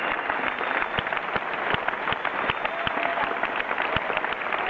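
Large audience applauding, a dense, steady clatter of many hands clapping.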